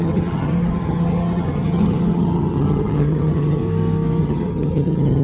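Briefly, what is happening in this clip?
Honda CBR1000RR SP1's inline-four engine through a Racefit Growler X exhaust, ridden hard.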